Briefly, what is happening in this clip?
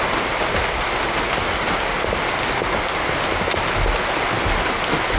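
Footsteps on hard ground, a few scattered taps, over a steady even hiss of outdoor ambience.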